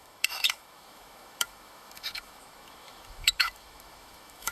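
A metal fork clinking and scraping against a baking tray, a handful of short separate strikes over a few seconds.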